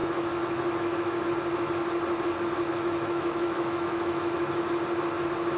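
1972 Weiler Matador SV metal lathe running steadily under power with a constant whine, the carriage travelling on a practice threading pass for an M18x1.5 thread.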